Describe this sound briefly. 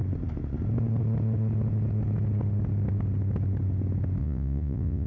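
2001 Yamaha FZS1000 Fazer's inline-four engine running in traffic.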